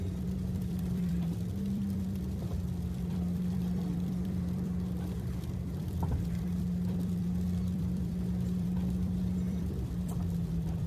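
Car engine and wet-road tyre noise heard from inside the cabin at highway speed in heavy rain: a steady low drone whose pitch steps slightly a couple of times, over an even hiss.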